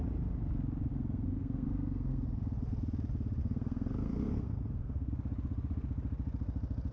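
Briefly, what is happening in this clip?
Sport ATV engine running loud as the quad is ridden along a dirt trail, revving up and easing off several times.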